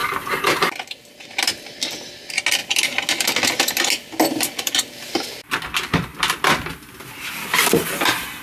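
Irregular plastic clicks and knocks as the TRS-80 Model 200's case parts, its flip-up screen assembly and a plastic trim strip, are handled and worked to fit together; the loudest snaps come a little past four seconds and near the end.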